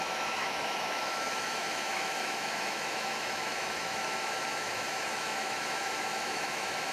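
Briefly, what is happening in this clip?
Handheld hair dryer blowing steadily, with a thin steady whine over the rush of air, as it warms a frost-covered liquid-nitrogen transfer line to thaw it.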